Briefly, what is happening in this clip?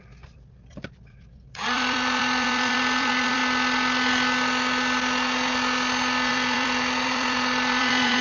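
Electric heat gun running: a steady motor hum with a rush of air.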